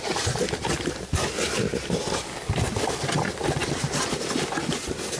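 Cardboard shipping box being opened by hand: scattered small taps, scrapes and crinkles as the flaps and packing tape are worked loose.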